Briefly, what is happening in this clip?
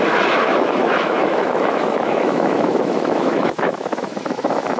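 Jet noise from Blue Angels F/A-18 Hornets flying overhead, loud with a sweeping shift in tone as a jet passes.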